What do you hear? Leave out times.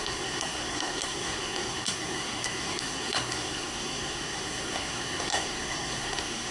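Small sharp metal clicks and taps, irregular and scattered, as the presser foot, plates and screws of a Singer 20U industrial sewing machine are handled and worked with a screwdriver. The machine's motor is off.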